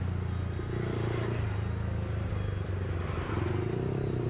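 Yamaha R15 V3's single-cylinder engine running steadily under way, a constant low hum with road and wind noise over it.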